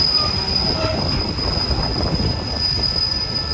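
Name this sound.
train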